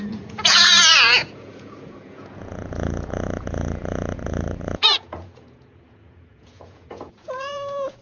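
Domestic cat meowing loudly about half a second in, then purring while it is petted, with a short meow after the purring and another meow near the end.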